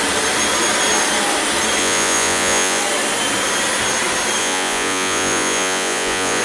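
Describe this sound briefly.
Kirby vacuum cleaner running steadily, its hose nozzle drawn through a Labrador's coat: a constant rush of air with a high motor whine on top.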